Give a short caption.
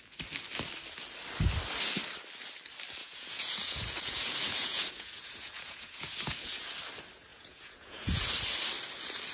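Grass and dry leaf litter rustling and crinkling in uneven bursts as yellow mushrooms are pulled up by a gloved hand, with a few soft low thumps.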